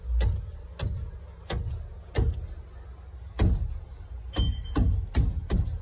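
About a dozen sharp knocks, each with a dull thump, at uneven gaps of roughly half a second: the 1999 Mercedes-Benz E430 is being knocked on to jar the fuel tank's float and test the sender for a loose or faulty float.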